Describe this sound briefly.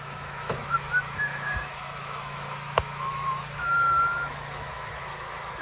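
A steady low hum.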